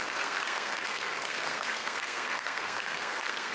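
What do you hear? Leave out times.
Concert hall audience applauding steadily, a dense, unbroken clapping.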